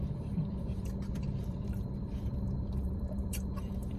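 Soft chewing of a mouthful of food, with a few faint clicks of a fork, over a steady low hum in a car cabin.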